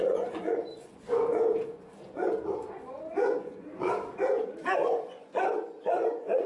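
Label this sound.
dog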